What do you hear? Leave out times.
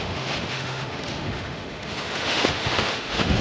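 Wind buffeting the microphone while a black plastic garbage bag flaps and rustles in it, with irregular crackling rustles over a steady rush of wind.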